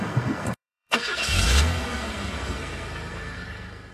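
Background hiss cuts out to a brief silence, then a low rumble starts about a second in, is loudest around two seconds and fades away.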